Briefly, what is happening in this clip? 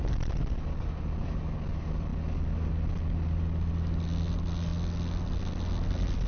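Car driving at road speed and picking up pace, heard inside the cabin: a steady low rumble of engine and tyres.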